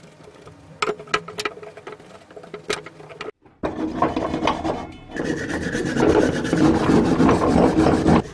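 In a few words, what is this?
wire brush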